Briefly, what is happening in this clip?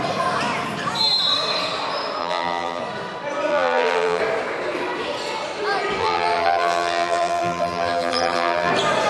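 Basketball bouncing on a hardwood gym floor, with many voices talking throughout, echoing in a large gymnasium.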